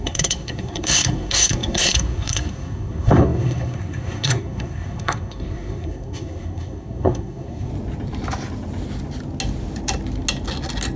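Hand ratchet clicking and metal tools clinking as a bolt is screwed down on a homemade valve-spring compressor, levering a valve spring off a cylinder head. There is one loud, sharp metal clank about three seconds in, and a run of quick ratchet ticks near the end.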